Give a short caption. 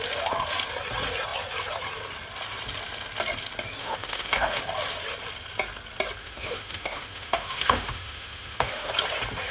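Eggs sizzling in hot olive oil in a steel wok while a metal spoon stirs and scrapes them, with frequent clicks and scrapes of the spoon against the pan over a steady hiss of frying.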